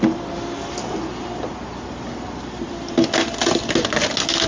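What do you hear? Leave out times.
A tree root snapping as the digger's bucket tears it out of the ground.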